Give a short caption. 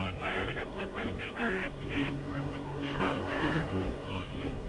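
2005 Suzuki GSX-R1000's inline-four engine through a full Yoshimura exhaust.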